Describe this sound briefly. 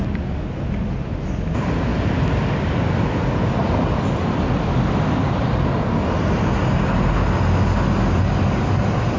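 Steady outdoor road-traffic noise: the low rumble and hiss of passing cars and vans.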